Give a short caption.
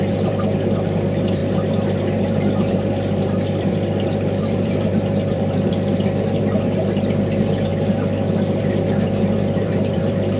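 Aquarium water running steadily: a constant trickle over an unchanging low hum.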